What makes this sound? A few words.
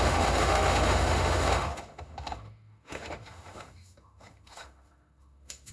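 sewing machine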